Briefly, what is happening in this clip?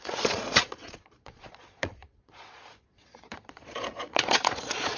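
Thin plastic packaging crinkling and crackling, with scattered small clicks, as plastic toy pieces are worked out of a moulded plastic tray. It comes in spells with short pauses.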